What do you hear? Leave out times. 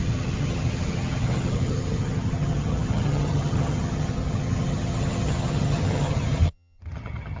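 Engine of a shotcrete spraying machine running steadily, with a noisy hiss over its low drone.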